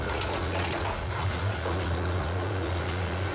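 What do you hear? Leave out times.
Two-die paper plate making machine running.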